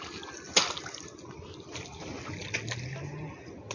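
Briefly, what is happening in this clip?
Water and mud splashing and sloshing as hands work rice seedlings in a flooded paddy, with several sharp splats.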